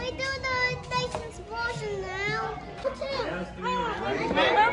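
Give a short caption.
Young children's voices chattering and calling out, several at once, high-pitched and rising and falling, in a large room.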